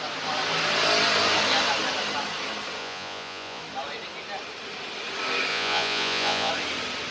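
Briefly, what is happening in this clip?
Road traffic passing close by: vehicles swell up and fade away one after another.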